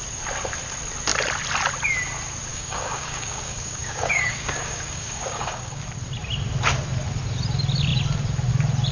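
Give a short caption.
Steady high-pitched insect chorus.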